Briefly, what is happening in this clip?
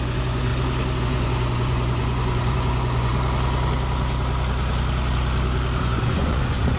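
Bearhawk light aircraft's piston engine and propeller running steadily at low power on the ground.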